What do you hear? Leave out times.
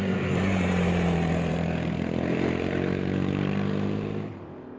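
Big single-cylinder Yamaha Ténéré adventure motorcycle engine running at a steady pace through a bend.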